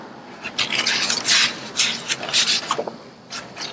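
Thick pages of a large hardcover book being turned by hand: a few papery swishes and rubs, then some light taps and clicks near the end.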